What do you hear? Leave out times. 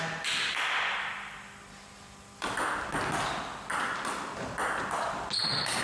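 Table tennis ball clicking sharply against the table and the players' bats. A few bounces come first.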